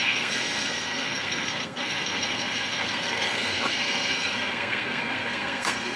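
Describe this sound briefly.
An N-scale model diesel locomotive runs steadily as it pulls away from its uncoupled cars, opening with a short hiss.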